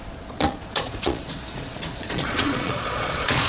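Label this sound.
label applicator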